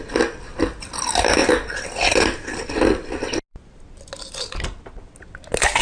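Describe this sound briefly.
Hard ice being bitten and chewed close to the mouth: rapid runs of loud crunches and crackles.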